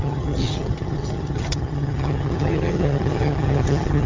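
Low background chatter of a gathered crowd over a steady low rumble, with a couple of faint clicks.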